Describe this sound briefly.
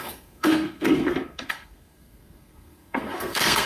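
Handling noises as a small plastic pot of cream is picked up and handled.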